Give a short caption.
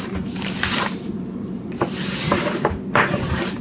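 Large sheets of paper being folded and smoothed with a wide bristle brush: intermittent swishes and rustles of paper and bristles, with several sharp taps, over a steady low hum.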